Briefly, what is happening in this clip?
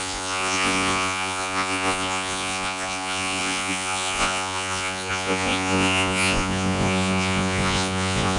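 Shallow creek water trickling while a Traxxas TRX-4 scale RC crawler's electric motor and gears whine as it climbs through the stream.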